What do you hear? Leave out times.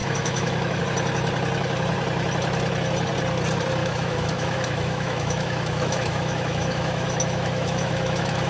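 John Deere tractor's diesel engine running steadily as the tractor drives slowly over a rough dirt track, heard up close from the driver's seat as a loud, even, low drone.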